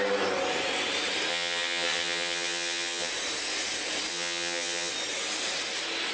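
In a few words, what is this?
mitre saw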